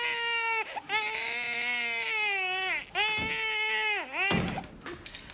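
A baby crying in three long wails, breaking off about four seconds in; faint clicks and rustling follow.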